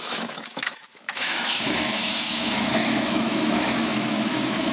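Ford Bronco's 302 small-block V8 with full-length headers starting about a second in after a few key clicks, then running steadily at idle, heard from inside the cab.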